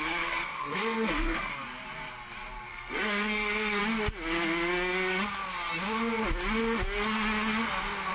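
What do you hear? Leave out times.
Suzuki RM85 85cc two-stroke motocross engine revving hard and falling off again and again as the bike works through corners and straights, with wind rushing over a helmet-mounted camera.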